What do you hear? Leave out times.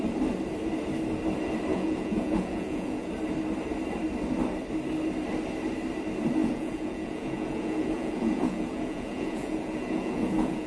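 A train running steadily along the track.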